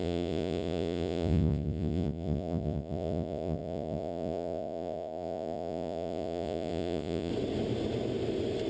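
F/A-18 jet engine and airflow noise heard inside the cockpit, broken about one and a half seconds in by a run of heavy jolts and thumps as the jet touches down and is arrested on the aircraft carrier deck. The engine then runs steadily after the stop.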